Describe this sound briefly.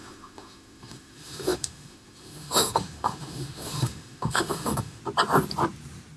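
Plastic painter's knife scraping and spreading thick white gesso across a canvas, in a run of short, irregular strokes with brief pauses.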